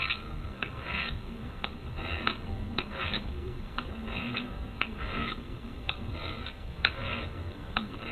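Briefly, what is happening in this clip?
A pocket knife blade stroked again and again across a handheld abrasive sharpener: about a dozen short scraping passes, each with a light click as the blade meets or leaves the sharpener.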